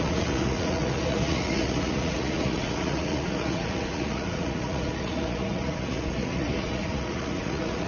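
Freight train wagons, boxcars and open cars, rolling past at speed: a steady rumble of steel wheels on the rails, with a faint steady hum running through it.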